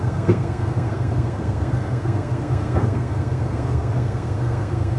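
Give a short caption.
Arçelik 3886KT heat-pump tumble dryer running mid-cycle: a steady low hum from its drum, fan and compressor, with a few faint taps from the tumbling laundry.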